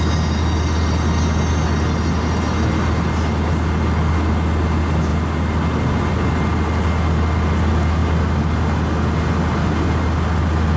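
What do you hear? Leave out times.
Steady cabin noise inside an Airbus A319-132 in flight: an even rush of airflow and engine noise over a constant low hum.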